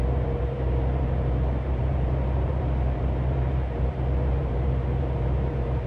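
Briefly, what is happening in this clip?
Cab interior of a MAN TGX 500 hp lorry cruising: a steady low drone from its diesel engine and road noise.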